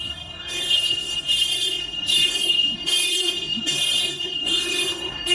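Car alarm going off: the car's horn sounding in short, evenly spaced blasts, a little more than one a second.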